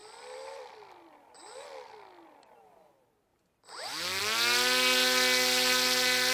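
Electric motor and propeller of an FX-61 flying wing: throttled up and down twice in quick rising-and-falling whines, then, after a short pause, spooling up to a loud, steady whine that steps up in pitch about three seconds later as the throttle is advanced for launch.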